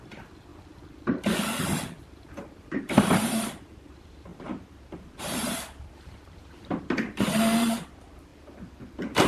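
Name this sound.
cordless drill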